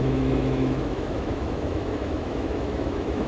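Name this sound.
chanting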